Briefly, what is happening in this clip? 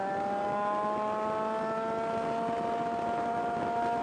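100cc two-stroke kart engine heard on board at racing speed.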